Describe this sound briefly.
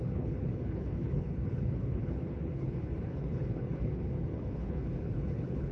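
Jet airliner cabin noise beside the wing-mounted turbofan engine during the approach.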